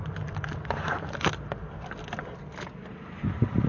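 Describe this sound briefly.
Car driving, heard from inside the cabin as a steady low hum, with sharp clicks and rattles like keys and handling.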